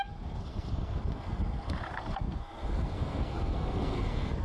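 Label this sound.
horn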